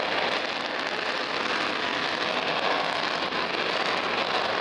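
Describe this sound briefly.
Avro Vulcan XH558's four Rolls-Royce Olympus turbojets at full power through the takeoff and steep climb-out.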